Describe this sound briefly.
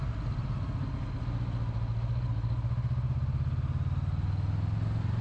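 Honda 400X's parallel-twin engine running under way, heard from on the bike.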